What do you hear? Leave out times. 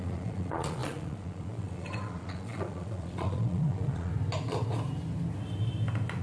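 A few scattered light clicks and taps.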